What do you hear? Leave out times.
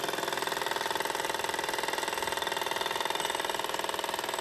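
A 1952 Fleischmann 120/1 toy steam engine running fast and steady under steam, with the light mechanical clatter of the tinplate sausage-maker accessory it drives by belt.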